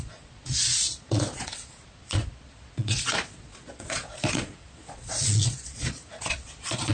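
Tarot cards being shuffled and handled: a run of light snaps and taps, with a longer papery swish about a second in and again past the middle.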